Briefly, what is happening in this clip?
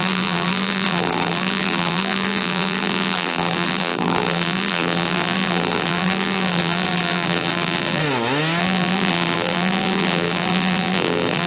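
Two-stroke chainsaw cutting through a hard oak log at full throttle, its engine note dipping and recovering again and again as the chain bites into the wood.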